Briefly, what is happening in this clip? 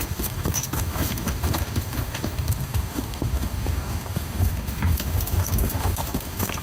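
Hoofbeats of a saddled pony cantering in circles on grass, a run of irregular dull thuds.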